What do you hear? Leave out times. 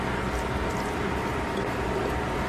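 Shredded vegetables and meat sizzling in a stainless steel pan as a wooden spatula stirs them.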